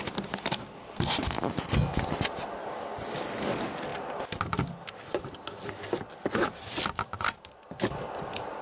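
Handling noises of someone moving about in a small room with a wooden floor and setting up camera gear: irregular clicks, knocks, scrapes and rustles.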